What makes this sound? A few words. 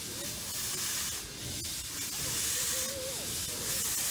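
steam locomotive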